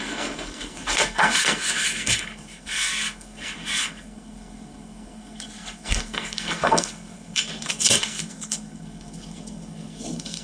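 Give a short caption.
Paper and vinyl sheet rustling and crinkling in irregular short bursts as a wall-art sticker's backing is peeled away and the sticker is pressed and smoothed onto a wall by hand, over a faint steady low hum.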